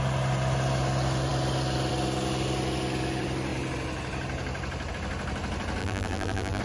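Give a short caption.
Compact tractor diesel engines running under load: an engine revs up and runs hard while towing a stuck mini tractor out of a ditch.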